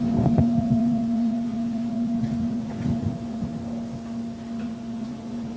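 Low ringing tone of a struck bell, lingering and slowly fading, with faint knocks and shuffles from people in the room.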